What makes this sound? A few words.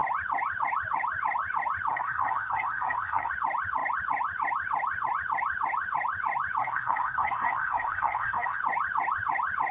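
police siren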